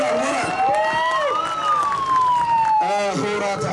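A siren sounding over the crowd's voices: one tone rises steadily for about a second and a half, then falls, and cuts off suddenly about three seconds in.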